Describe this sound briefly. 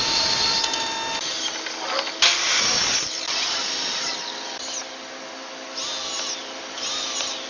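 Power tools working hardwood.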